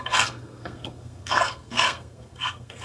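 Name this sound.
brush strokes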